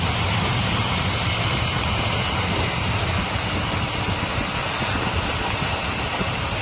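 Honda ST1300 Pan European motorcycle cruising at about 70 km/h: its V4 engine running steadily under a constant rush of wind over the helmet-mounted microphone.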